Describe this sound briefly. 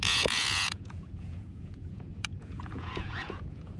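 Conventional fishing reel ratcheting with rapid clicking in bursts.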